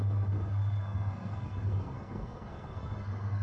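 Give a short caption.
Krone BiG M 450 self-propelled mower running steadily while mowing, a loud low engine hum with mechanical noise above it.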